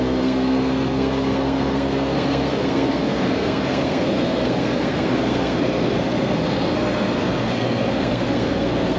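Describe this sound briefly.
BMW GS Adventure motorcycle cruising on the open road: a steady engine drone under a rush of wind and road noise.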